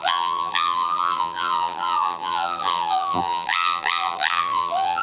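Rottweiler puppies, about seven weeks old, whining and yelping nonstop in short, high, falling cries. At least two voices overlap at slightly different pitches.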